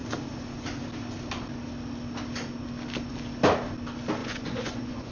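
Bakery work noises: scattered light clicks and knocks of things being handled, with one louder clack a little before three and a half seconds in and another shortly after, over a steady hum.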